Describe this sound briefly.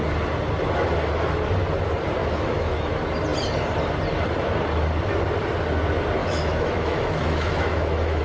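Double-stack container train's well cars rolling past: a steady rumble and clatter of steel wheels on the rails.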